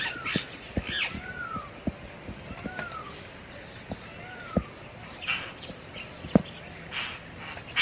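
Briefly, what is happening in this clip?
Rose-ringed parakeets calling.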